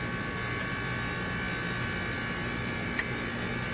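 Steady mechanical hum with several steady high whining tones, with a faint click about three seconds in.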